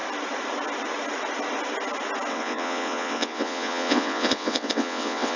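Steady, fan-like hiss of background noise, with a cluster of sharp clicks about three to four and a half seconds in.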